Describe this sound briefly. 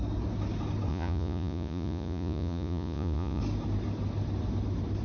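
Steady low hum around a fixed-odds betting terminal, with a few faint clicks as its £2 spins run.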